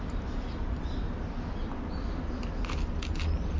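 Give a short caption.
A cat chewing and crunching food from a bowl, with irregular clicking bites, over a steady low rumble.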